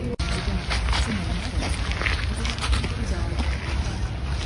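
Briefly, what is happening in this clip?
Wind rumbling on a phone microphone.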